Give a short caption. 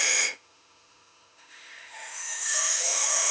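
A turning tool cutting into wood spinning on a lathe.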